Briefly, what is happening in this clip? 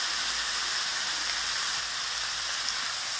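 Pork pieces and garlic sizzling steadily in hot oil in a wok.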